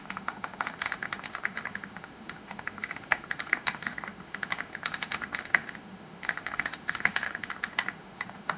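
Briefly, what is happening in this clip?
Fully tuned KeyCool KC84 mechanical keyboard with Akko CS Matcha Green linear switches and PBT doubleshot keycaps, typed on fast and continuously: a dense run of keystrokes with a few short pauses. The keystrokes are deep and thocky.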